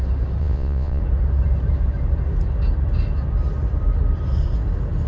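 In-cab road noise of a 2021 Toyota Tacoma driving through fresh snow on BFGoodrich KO2 tyres: a steady low rumble of engine and tyres.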